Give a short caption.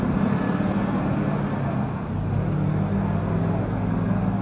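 A motor vehicle engine running close by with a steady low hum.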